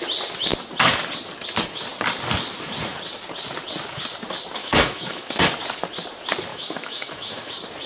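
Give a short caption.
Dry banana leaves and stalks rustling and crackling as someone moves and works through them, with a few sharp snaps.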